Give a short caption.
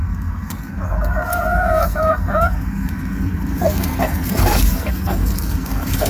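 Chickens calling: a drawn-out call.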